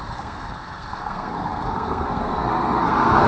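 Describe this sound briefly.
A car driving past.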